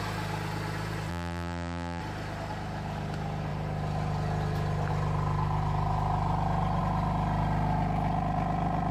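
BMW M2 Competition's twin-turbo inline-six idling steadily, getting gradually louder as the quad exhaust tips come close.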